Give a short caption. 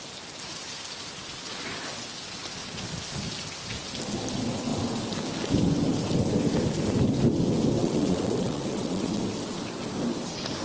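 Heavy rain falling steadily in a severe thunderstorm.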